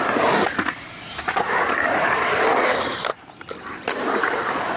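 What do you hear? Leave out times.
Skateboard wheels rolling on concrete, with many sharp clacks of the board and trucks striking the concrete and its edges as tricks are popped and landed. It comes in several runs with short quiet breaks between them.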